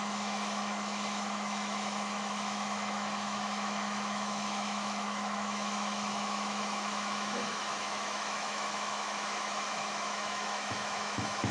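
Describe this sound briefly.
Electric heat gun blowing hot air steadily, with a constant low hum under the rush of air.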